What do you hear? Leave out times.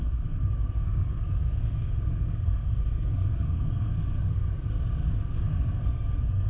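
Honda motorcycle running at a steady pace with a constant low rumble.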